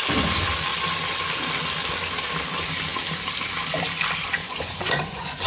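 Milk poured from a carton into hot oil in a pan, hissing and sizzling steadily as it hits the oil. The hiss thins about four seconds in, and a few sharp scrapes and clicks follow as a slotted metal spoon stirs the pan.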